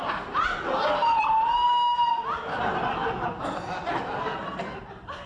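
Audience laughing and chuckling, with a high note held for about a second, about a second in, over the laughter.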